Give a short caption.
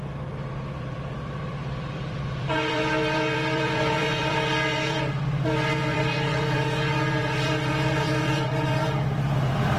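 Electric locomotive's horn sounding over the steady rumble of the running train.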